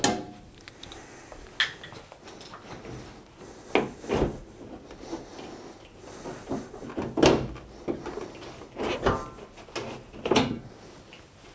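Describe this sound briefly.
Screws being undone from a tumble dryer's sheet-metal side panel with a hand screwdriver: scattered clicks, scrapes and rattles of screwdriver, screws and metal, with sharper knocks of the panel being handled.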